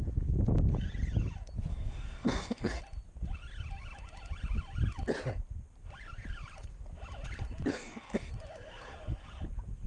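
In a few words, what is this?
wind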